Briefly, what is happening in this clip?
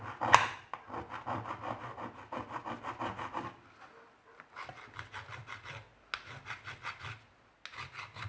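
Flat metal hand file rasping across the edge of a homemade rain-sensor piece in quick back-and-forth strokes, smoothing the edge even.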